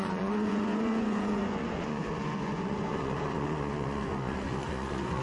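Ski-Doo snowmobile engine running under way at a steady cruise, a loud, even engine note whose pitch drops briefly near the end.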